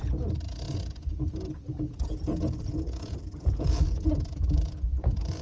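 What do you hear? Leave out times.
Wind buffeting the microphone aboard a small boat, over a faint steady hum. Over this come repeated short mechanical rasping strokes from a big-game fishing reel being worked while a fish is being fought.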